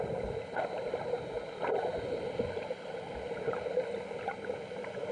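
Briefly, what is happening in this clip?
Muffled underwater ambience recorded with the camera submerged: a steady hum of water noise with scattered small clicks and sloshes.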